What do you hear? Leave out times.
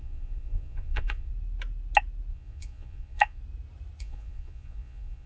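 Scattered sharp clicks as fingertips tap an aftermarket Android touchscreen head unit, three of them louder than the rest, over a faint steady high whine.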